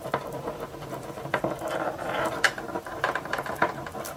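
A coiled keyboard USB cable being unwound by hand: the cable rustles and rattles, with irregular small clicks as it knocks against the plastic keyboard.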